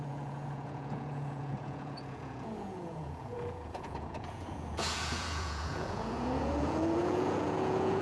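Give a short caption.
Big A 2800 floater's 8.3-litre turbocharged straight-six Cummins engine running under load in the field.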